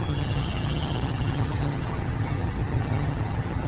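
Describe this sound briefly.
Station platform ambience: a steady low rumble.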